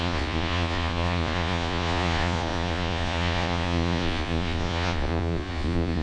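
Steady loud rush of rail and wind noise from a moving express train, recorded at an open coach doorway with wind buffeting the microphone, as another passenger train, the Saharsa–Bandra Terminus Hamsafar Express, passes on the adjacent track.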